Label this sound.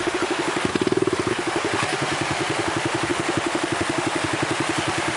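motorcycle engine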